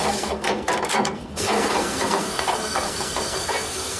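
Hand screwdriver backing the steel screws out of a car's trunk-lid latch: quick, irregular ratchet-like clicking of tool and screw. From about one and a half seconds in, a steady hiss sits under the clicks.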